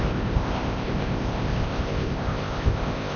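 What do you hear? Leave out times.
Large waterfall in heavy monsoon flow.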